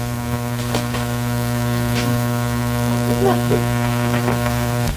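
Steady electrical mains hum in the recording, a low buzz with a stack of even overtones, that cuts off suddenly near the end.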